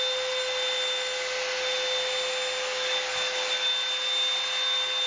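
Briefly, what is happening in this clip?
Revlon One-Step Root Booster hot-air brush running steadily: a constant blowing noise with a high motor whine over it.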